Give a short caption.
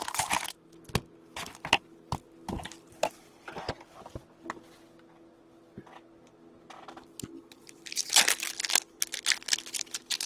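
Upper Deck SP Authentic hockey card box being opened and its wrapped card packs torn open by hand: a run of sharp crackles and clicks with several bursts of tearing and crinkling wrapper.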